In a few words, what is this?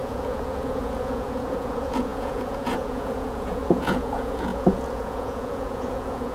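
honey bees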